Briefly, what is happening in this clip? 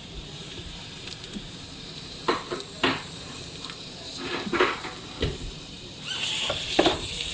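Ground beef and oil starting to sizzle quietly in an enamelware stockpot.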